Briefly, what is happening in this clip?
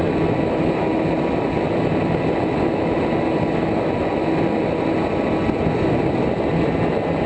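Propeller aircraft's engine droning at a steady, unchanging pitch in cruise, under a heavy rush of wind noise on the wing-mounted camera.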